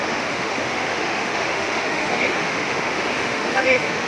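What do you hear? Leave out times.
Fast river rapids rushing over rocks, a steady loud roar of water.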